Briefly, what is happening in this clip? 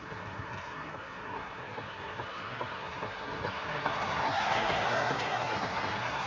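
Cars passing on the road alongside, their tyre and engine noise swelling and fading away.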